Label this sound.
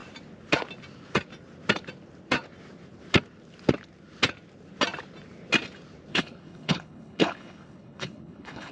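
ice chopping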